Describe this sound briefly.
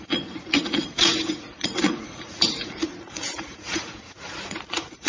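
Overrun clutch hub being worked down into the clutch drum of an RE4R01B automatic transmission: irregular metal clicks and rattles of the splines and friction plates.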